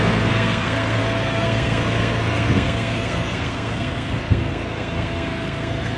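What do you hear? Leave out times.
Motorcycle engine running at low speed.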